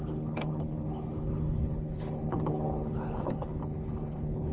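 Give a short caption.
Boat motor running with a steady low hum.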